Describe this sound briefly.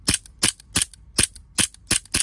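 KWC full-metal Colt 1911 CO2 airsoft pistol firing about fourteen single shots, each a sharp loud crack.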